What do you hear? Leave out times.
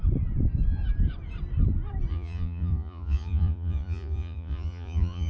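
A flock of waterfowl calling, many short overlapping calls at once, with a low rumble underneath.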